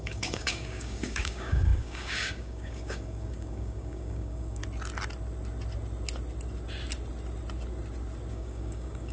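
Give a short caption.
Scattered light clicks and clinks of metal parts and bolts being handled as a spring-loaded timing-chain tensioner is fitted by hand to an engine block.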